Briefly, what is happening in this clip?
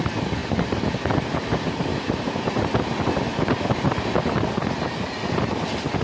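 Indian express passenger train running at speed, heard from aboard a coach: a steady rumble of wheels on rail with rapid clickety-clack of the wheels over rail joints.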